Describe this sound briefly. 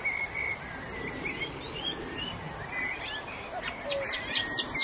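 Small birds chirping and calling.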